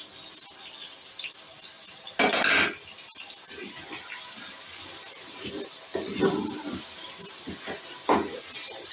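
Spoon stirring chunky vegetables and chicken in a cooking pan, scraping and clattering against the pan. There is one loud scrape about two seconds in, irregular smaller scrapes after it, and a sharp knock near the end.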